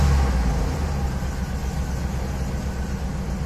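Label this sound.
van engine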